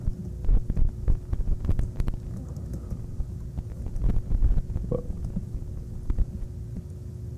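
Irregular keystrokes on a laptop keyboard as terminal commands are typed, heard through the podium microphone as clicks and dull thumps, over a faint steady hum.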